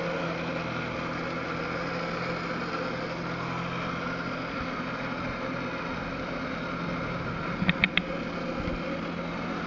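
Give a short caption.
Jet ski engine running hard to pump water up a hose to a flyboard.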